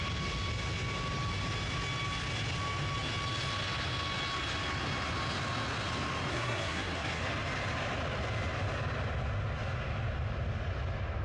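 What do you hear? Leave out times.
Jet aircraft engines spooling up to high thrust.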